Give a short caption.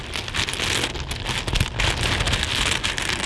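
A hand stirring and raking through a bowlful of plastic buttons and beads in a cloth-lined plastic bowl.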